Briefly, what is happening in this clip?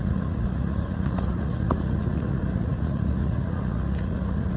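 Steady low outdoor rumble.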